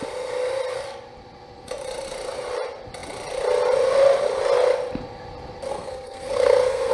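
Wood lathe spinning a wooden duck-call blank while a hand-held turning tool cuts it on the tool rest, a hissing scrape over the steady hum of the lathe. The cuts come in four passes of a second or so, with short pauses between.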